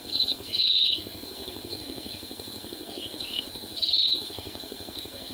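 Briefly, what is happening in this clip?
Bird calls.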